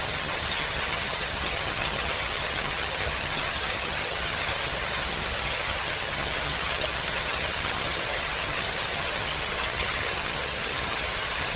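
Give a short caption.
Steady rain falling.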